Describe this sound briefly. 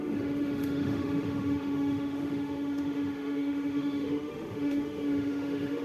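Indian Railways express train's locomotive horn sounding a long, loud, steady honk.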